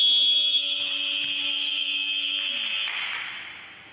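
Basketball game buzzer sounding one long, steady blast that stops about three seconds in, leaving the echo of the hall.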